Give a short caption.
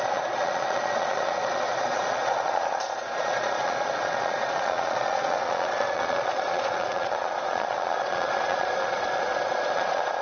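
Detroit Diesel Series 60 engine and Allison B500R transmission of an MCI D4500 coach heard from inside the moving bus.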